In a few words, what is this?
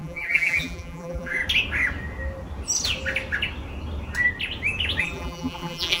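songbird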